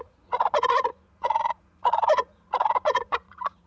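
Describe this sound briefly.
Male domestic turkey gobbling.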